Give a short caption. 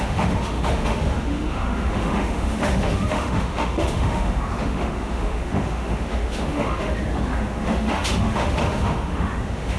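Inside a Philippine National Railways passenger coach on the move: a steady low rumble of the wheels on the track, with irregular clicks and knocks from the rail joints and running gear.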